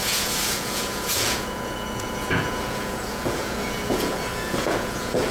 Madison Ave, Bldg V - HouseGrocs